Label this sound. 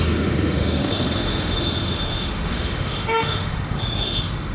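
traffic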